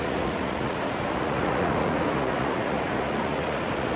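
Steady wash of sea surf breaking on a sandy beach.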